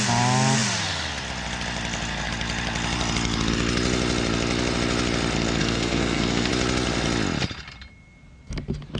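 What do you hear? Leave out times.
Stihl FS 55 R string trimmer's two-stroke engine running at high revs.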